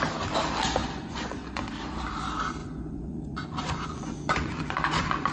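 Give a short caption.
Hands handling items in a cardboard unboxing box: light scraping and rustling of packaging and coiled cables.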